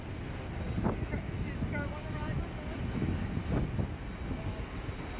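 Steady low rumble of engine noise on an airport apron, with a few brief faint voices in the distance.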